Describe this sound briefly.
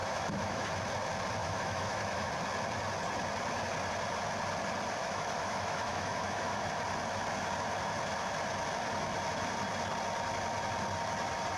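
Steady running noise of an EP07P electric locomotive heard from its cab as it travels along the line: a constant hum with a few steady tones over a low rumble from the wheels on the rails.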